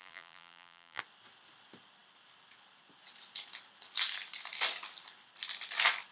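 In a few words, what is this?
foil wrapper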